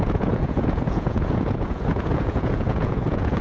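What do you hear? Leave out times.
Steady wind noise rushing over a microphone mounted on the outside of a moving Camaro, heaviest in the low end, with the car's road noise underneath.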